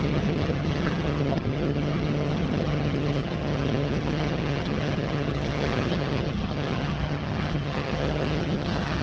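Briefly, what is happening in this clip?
Small sea waves lapping at the shore, with steady wind rumbling on the microphone: a loud, unbroken rush of noise.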